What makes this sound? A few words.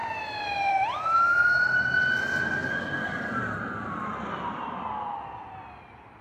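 siren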